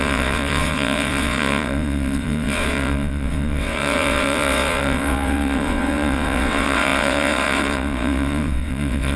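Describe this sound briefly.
Citroën 2CV cross racing car's air-cooled flat-twin engine running hard, heard from inside the open, caged cabin. Revs rise and fall, dropping off briefly several times as the driver lifts off and gets back on the throttle.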